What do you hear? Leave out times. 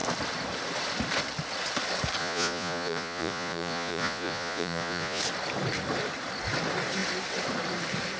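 African elephant bulls wading and splashing through a waterhole: water sloshing and slapping around their bodies and trunks.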